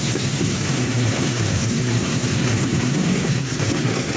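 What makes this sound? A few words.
pouring grain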